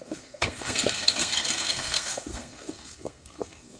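Wooden rake dragged over dry leaves and dirt: irregular scratching and crackling that starts about half a second in and fades out after about three seconds.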